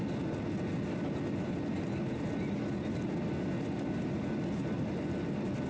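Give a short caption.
Cabin noise of a Boeing 737-800 climbing after take-off, its CFM56-7B turbofans and the airflow heard from a seat over the wing: a steady deep rumble with faint, steady high whining tones above it.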